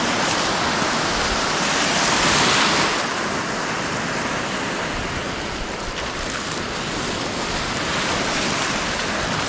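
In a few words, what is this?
surf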